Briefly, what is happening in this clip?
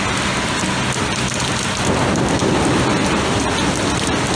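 Extremely heavy rain pouring down in a steady rush.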